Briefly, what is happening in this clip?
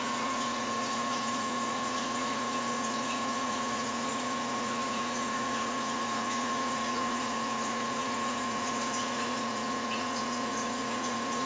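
Aquarium filter pump running: a steady hum with two held tones over an even hiss of moving water.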